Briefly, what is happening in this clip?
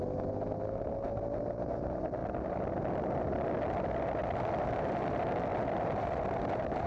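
KTM naked motorcycle's engine under load on a track lap, revs climbing and dropping several times through gear changes and corners, with wind rushing over the microphone.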